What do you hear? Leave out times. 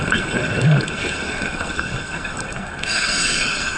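Scuba diver's regulator heard underwater.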